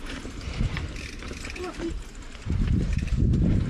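Mountain bike rolling down a dirt forest trail: low rumbling and knocking from the tyres and frame over the bumpy ground, heaviest in a stretch near the end.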